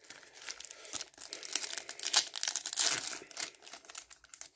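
Foil Yu-Gi-Oh booster pack wrapper being torn open and crinkled by hand, with the cards being slid out. The crinkling and tearing is loudest two to three seconds in.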